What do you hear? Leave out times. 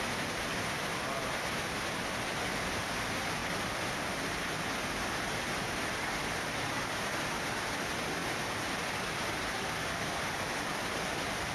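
FlowRider standing-wave machine: a loud, steady rush of pumped water streaming up over the ride surface.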